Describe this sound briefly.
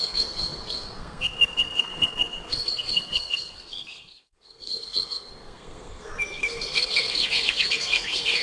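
Looped recording of birdsong.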